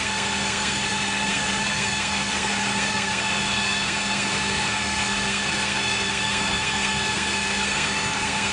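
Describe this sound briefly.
Electric motorcycle's Agni motor and belt drive running steadily on a rolling road dynamometer under heavy continuous load, drawing about 150 amps from the battery pack: a steady mechanical whine of several held tones over even noise.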